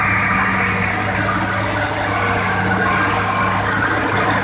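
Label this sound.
excavator engine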